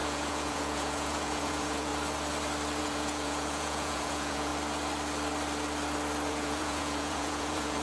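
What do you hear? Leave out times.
Steady, unchanging drone of workshop machinery running, with a constant low hum and no cutting or knocking sounds.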